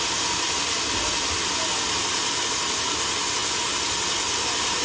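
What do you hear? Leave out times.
A homemade band sawmill running steadily, a constant machine noise with a faint steady whine.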